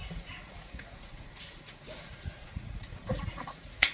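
Soft eating and handling noises of boiled sweetcorn cobs being chewed and turned in the hands, with scattered light knocks and crackles.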